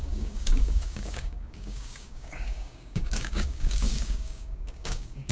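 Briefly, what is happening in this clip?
A cardboard hobby box being handled: pulled from its case and knocked and slid about, with several sharp knocks and hissing scrapes of cardboard.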